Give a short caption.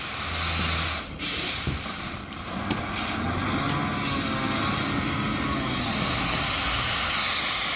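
Dump truck's diesel engine running as its hydraulic hoist tips the loaded bed and the sand slides out.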